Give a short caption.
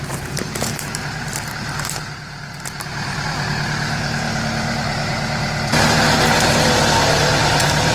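LS 47-horsepower compact tractor with loader and backhoe driving slowly, its diesel engine running steadily.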